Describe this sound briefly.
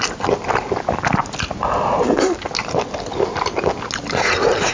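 Close-miked chewing and biting: a person eating spicy boneless chicken feet and glass noodles.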